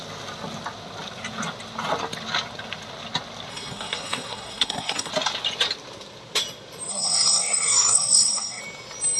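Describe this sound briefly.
JCB tracked excavator's diesel engine running under load as its steel bucket scrapes and prises into a slope of layered rock, with stones and rubble clattering and sliding down in repeated bursts.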